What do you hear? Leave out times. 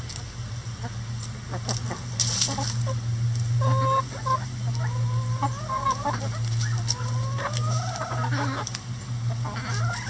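A flock of chickens clucking and calling, several birds at once, with short pitched calls and some rising calls, over a steady low hum.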